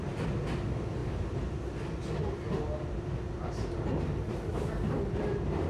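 R62A New York City subway car running along the track: a steady rumble with irregular clicks and clacks from the wheels over the rails.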